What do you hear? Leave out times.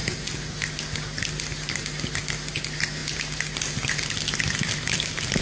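A large choir imitating rain with their hands: a dense patter of many small clicks and rustles that grows steadily thicker and louder, like a shower building toward a downpour.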